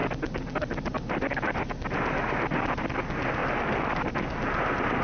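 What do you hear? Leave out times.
A steady low hum with scattered faint clicks and crackles.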